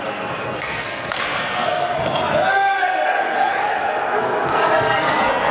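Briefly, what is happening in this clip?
Indoor hockey play in a large, echoing sports hall: repeated sharp clacks of sticks striking the ball and the ball knocking on the floor and side boards, scattered unevenly, with voices calling out.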